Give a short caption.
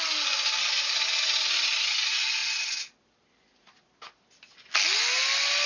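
Angle grinder grinding a metal sprocket, its motor running at a steady pitch.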